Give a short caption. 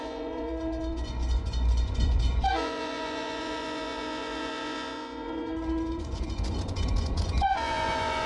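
Diesel locomotive rumbling as it approaches.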